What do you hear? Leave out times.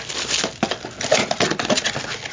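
Foil trading-card packs and their cardboard box being handled, wrappers crinkling in irregular crackles.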